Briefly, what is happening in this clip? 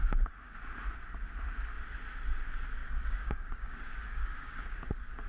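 Dog scooter rolling fast over a bumpy grass trail: a steady rolling rush with wind buffeting the microphone, and scattered sharp knocks and rattles as the scooter jolts over the ground.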